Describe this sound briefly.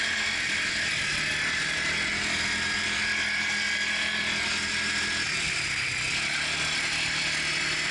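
Quad bike (ATV) engine running under throttle, heard close up from a camera mounted on the quad's front.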